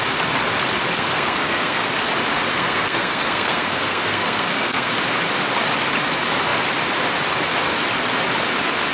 Borough of Colchester, UK - Thunderstorm Over Colchester
Thunderstorm recorded with Roland R44-e + USI Pro overnight(excerpt)